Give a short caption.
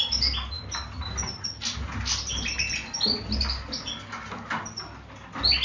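Small caged birds chirping in many short, high calls.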